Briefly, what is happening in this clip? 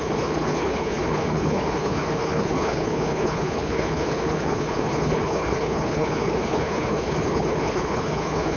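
Grain auger running steadily as it unloads wheat from the bottom of a truck trailer: a constant, unchanging machine drone with a steady hum.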